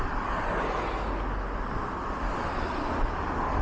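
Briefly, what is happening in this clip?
Road traffic: several cars pass close by one after another, each a rising and falling rush of tyre and engine noise, over a steady low rumble of wind buffeting the microphone.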